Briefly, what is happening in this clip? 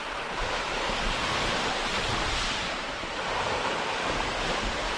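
Small waves washing onto a stony shore in a steady, gently swelling hiss, with wind gusting on the microphone.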